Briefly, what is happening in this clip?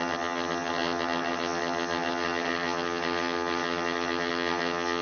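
Film projector running: a steady mechanical whirr that does not change.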